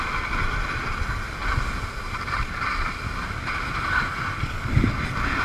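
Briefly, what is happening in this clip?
Skis sliding and scraping over packed snow in a steady hiss, with wind rumbling on the microphone.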